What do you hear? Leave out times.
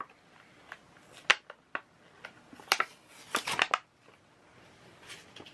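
Irregular clicks, taps and short rustles of small plastic items and packaging being handled and unpacked.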